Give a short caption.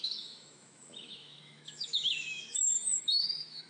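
Several small birds chirping and twittering.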